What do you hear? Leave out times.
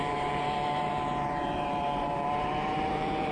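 Jet airliner's engines whining as the aircraft moves away: several steady high tones over a low hum, slowly fading.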